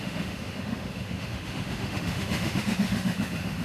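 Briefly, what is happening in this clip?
Double-stack container well cars of a freight train rolling past on the rails: a steady low rumble of wheels on track that swells and eases several times.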